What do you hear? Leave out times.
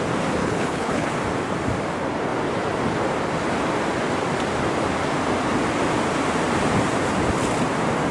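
Steady rushing of strong post-storm wind and rough water, with wind buffeting the microphone.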